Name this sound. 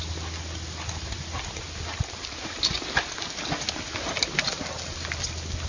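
horse hooves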